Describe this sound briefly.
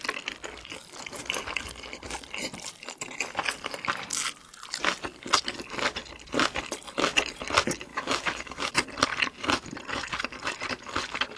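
Close-miked wet chewing and mouth sounds of a person eating dumplings: a dense, continuous run of small wet clicks and smacks.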